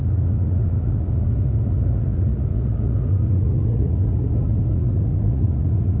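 Jump plane's engines droning steadily, heard inside the cabin in flight: a loud, constant noise with a strong low hum underneath.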